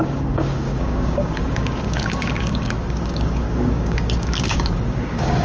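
Kitchen handling sounds: first a few light clicks of a plastic takeout container against a plate, then a ladle scooping dumplings and broth from a metal pot into a bowl, with wet splashing and dripping. A steady hum comes in near the end.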